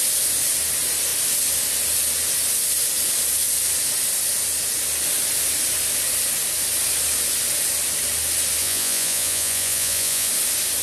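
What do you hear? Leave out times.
Gravity-feed paint spray gun hissing steadily as compressed air atomises paint onto a car bumper, with a low hum underneath.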